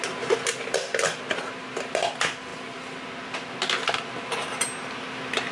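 Light, irregular clicks and taps of a spoon and a bowl of black olives being handled, in a few quick clusters.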